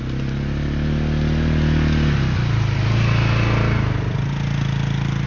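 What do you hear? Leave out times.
Polaris Ranger 570 UTV with a single-cylinder engine driving past: the engine runs steadily and grows louder as it approaches.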